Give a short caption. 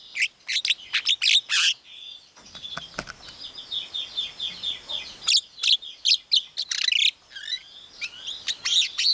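Javan myna singing a fast, varied run of chirps, whistles and harsh chattering notes.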